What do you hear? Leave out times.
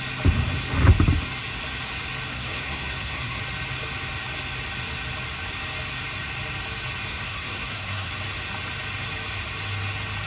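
Outdoor ambience: a steady hiss.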